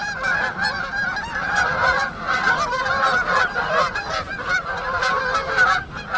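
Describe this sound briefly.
A large flock of Canada geese honking, many calls overlapping in a continuous clamour as the birds come in low to land.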